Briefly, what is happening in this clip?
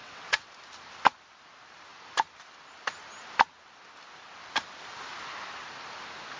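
Hatchet striking a thin branch held upright against a log: sharp wooden knocks at irregular intervals, some in quick pairs, with short pauses between runs of strokes.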